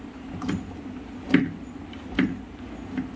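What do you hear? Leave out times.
Hard plastic parts of a table fan being handled and knocked against each other and the bench.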